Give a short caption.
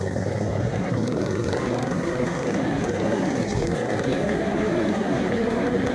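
Motorcycle engine running under way, heard from a helmet-mounted camera along with wind rush, its pitch rising and falling with the throttle and gear changes.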